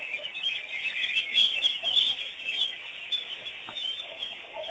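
Many wild birds chirping and calling together in a busy, continuous chorus of high chirps.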